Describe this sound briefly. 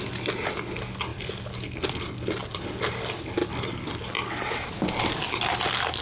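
Close-miked chewing and crunching of crispy fried chicken and fries, with irregular bites and the crinkle of a paper fry carton being handled.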